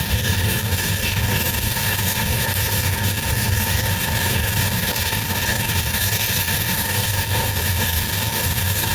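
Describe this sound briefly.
Marinated anchovies sizzling as they are laid one by one into a little hot oil in a frying pan. The steady sizzle grows gradually louder as more pieces go in.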